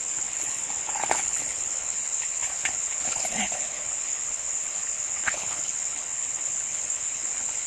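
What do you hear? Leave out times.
Steady high-pitched drone of insects, with a few faint ticks and rustles scattered through it.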